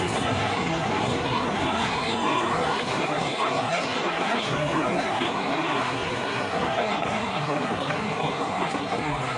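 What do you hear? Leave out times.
Loud, steady rumbling noise on a phone recording as a stone house is blown up with explosives and collapses in a cloud of dust; no single sharp blast stands out from the rumble.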